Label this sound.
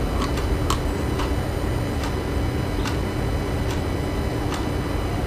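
computer mouse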